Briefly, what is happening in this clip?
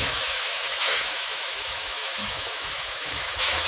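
Water hitting minced beef in a hot stainless-steel wok, hissing and steaming steadily, with a few sharp scrapes of a spatula against the pan.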